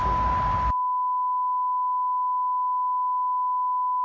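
Steady test-card tone: one pure, unwavering beep at about 1 kHz. The outdoor background noise under it cuts off abruptly about a second in, leaving only the tone.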